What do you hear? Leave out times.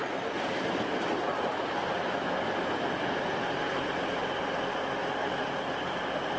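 Diesel multiple unit's engines running steadily.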